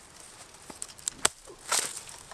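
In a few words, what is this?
knife chopping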